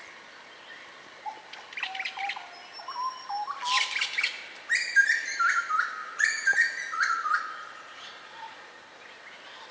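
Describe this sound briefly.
Wild songbirds calling: scattered chirps and whistled notes.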